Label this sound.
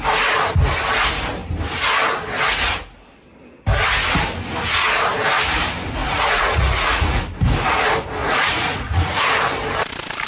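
sanding board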